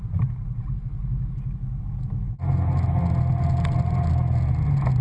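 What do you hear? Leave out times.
Off-road 4x4's engine running while driving over rough dirt and gravel.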